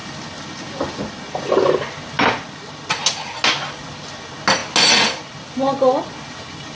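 Kitchen clatter of a metal spoon and cookware: about five sharp clinks and knocks in a row, the loudest two and four and a half seconds in.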